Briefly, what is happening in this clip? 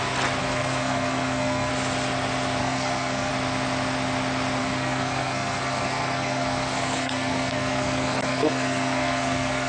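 Steady hum of an idling engine, with a few sharp knocks and clatters of bricks and timber being worked loose during demolition.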